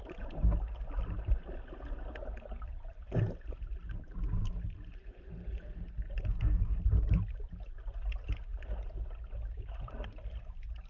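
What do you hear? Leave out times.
Muffled underwater sound picked up through a GoPro's sealed waterproof housing: a steady low rumble of water moving around the case.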